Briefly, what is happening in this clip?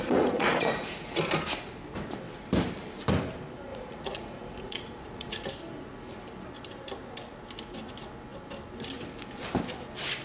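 Hand tools scraping and tapping along the edge of a metal scooter deck as grip tape is creased and cut: irregular scrapes and light clicks.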